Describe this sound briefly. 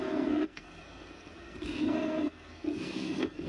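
A wood lathe spins a resin-and-grapevine bottle-stopper blank while a half-inch bowl gouge cuts it, a steady hum with a hissing, scraping cut as ribbons of shavings peel off.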